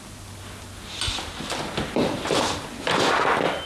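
A run of irregular soft scuffs and knocks starting about a second in, followed near the end by a steady high-pitched beep.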